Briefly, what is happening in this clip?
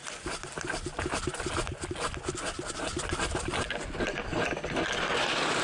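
Fiskars Power Lever pole saw's pruning blade sawing through a thick tree limb, with irregular clicks and scrapes from the strokes.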